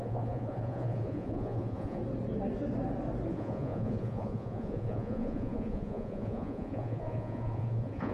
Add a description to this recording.
Place métropole, à la fin passage du petit train touristique, brouhaha de terrasse de bar, travaux.